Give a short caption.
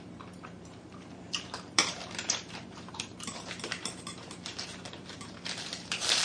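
Metal chopsticks clicking and scraping against a serving tray and a small sauce bowl while picking up and dipping pieces of steamed squid, with a few sharp clicks.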